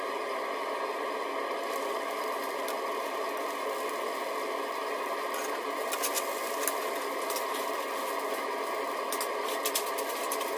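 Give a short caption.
Sandwich frying in a nonstick pan: a steady gentle sizzle with scattered small crackles and clicks.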